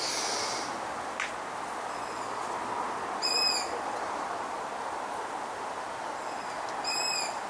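A bird at night repeating a short, high call about every three and a half seconds, over a steady faint hiss.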